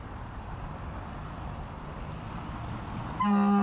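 Steady low traffic rumble. About three and a half seconds in, a vehicle horn sounds one loud, steady, low-pitched blast that runs on past the end.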